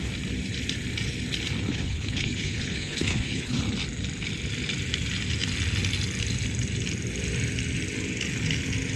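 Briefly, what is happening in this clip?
Battery-powered toy train running on plastic track: a steady whirring rattle from its small motor and gears, with light clicks from the wheels, its batteries nearly drained.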